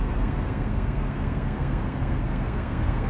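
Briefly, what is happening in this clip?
Highway traffic noise recorded on a Sony PCM-D10 recorder, with a heavy low rumble.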